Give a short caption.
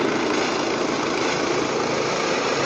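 Eurocopter EC135 air-ambulance helicopter coming in to land, its rotor and twin turbine engines running.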